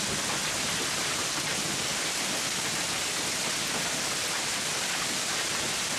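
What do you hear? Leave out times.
Hail and rain pelting down in a thunderstorm: a dense, steady hiss that does not let up.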